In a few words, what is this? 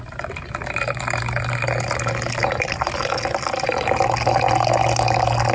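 pouring liquid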